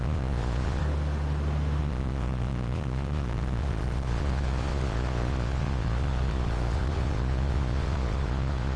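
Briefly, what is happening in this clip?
Motorboat engine running steadily, heard on board as a low, even drone, with water wash and wind noise over it.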